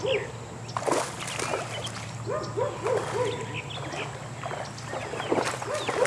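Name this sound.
birds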